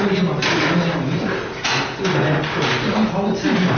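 Several people talking at once in groups, their voices overlapping in a large hall, with a couple of short, sharp handling noises, the clearest about half a second in and just before the two-second mark.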